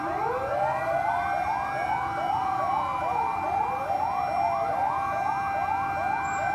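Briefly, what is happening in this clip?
Several fire truck sirens sounding together.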